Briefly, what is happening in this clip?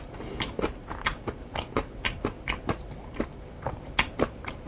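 A person chewing jokbal (braised pig's trotters) close to the microphone.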